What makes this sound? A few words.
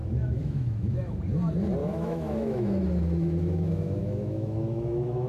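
street traffic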